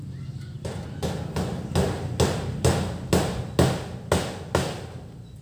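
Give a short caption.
A hammer striking nails.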